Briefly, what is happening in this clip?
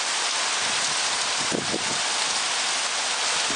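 Torrential rain pouring steadily onto pavement and concrete, a dense even hiss. A few brief low thuds break through it.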